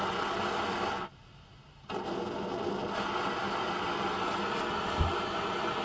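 Optimus 8R petrol pressure stove's burner running with a steady roar. The sound cuts out briefly about a second in, then carries on unchanged.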